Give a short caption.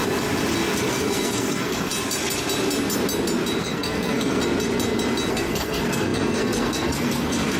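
A crossing bell rings steadily while an approaching CN freight train's EMD SD75I locomotive sounds its multi-note air horn in the grade-crossing pattern: long, long, short, long. After the last blast the train passes close by, with loud rushing noise and wheels clacking over the rail joints.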